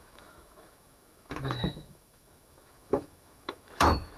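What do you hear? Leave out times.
Hammer blows on a steel log staple set in timber, knocking it loose. The blows come in three runs of about seven, each with a short metallic ring.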